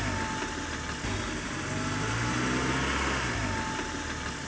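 Car engine revving sound, recorded rather than live, played for a ride-on toy car. Its pitch swells up and falls back twice, with a short break about a second in.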